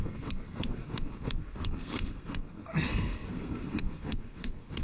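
A hammer driving an L-shaped steel tent peg into lake ice: sharp metallic blows about three a second, with a short pause a little past halfway.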